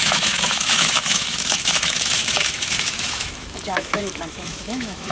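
Soaked basmati rice sliding out of a metal pan into a pot of cooking liquid: a dense, crackly hiss of wet grains and water pouring and splashing. It thins out after about three seconds.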